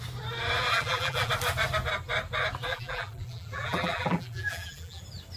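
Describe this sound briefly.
Chickens clucking.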